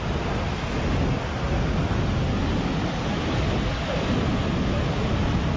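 Waterfall at close range, its falling water crashing into the plunge pool: a loud, steady rushing noise.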